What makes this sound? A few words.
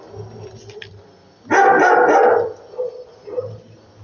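dog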